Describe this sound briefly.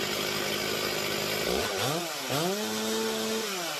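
Stihl MS 361 two-stroke chainsaw engine idling on a test run after a carburetor rebuild, blipped up to high revs and back down several times.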